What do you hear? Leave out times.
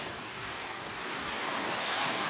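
Small sea waves washing onto the shore.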